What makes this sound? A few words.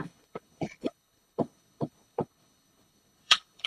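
rattan wrapping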